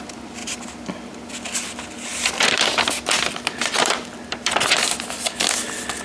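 Paper pages of a sale flyer being turned and handled: a run of short rustles and crinkles, most of them from about two and a half to five and a half seconds in.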